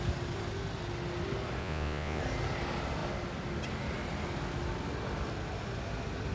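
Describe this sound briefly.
Road traffic at a city intersection: cars and a motor scooter passing, with a steady hum of engines and tyres.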